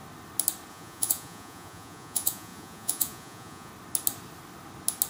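Computer mouse clicking: six quick paired ticks, a button press and release, spaced roughly a second apart over faint room hiss.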